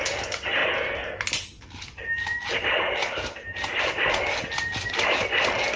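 Repeated plastic clicks and rattling from a large Iron Man action figure being handled, its limbs moved and posed.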